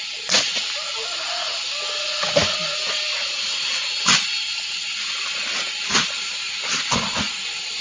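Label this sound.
knocking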